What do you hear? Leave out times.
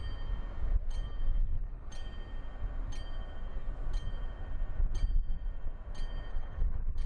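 A train at the halt.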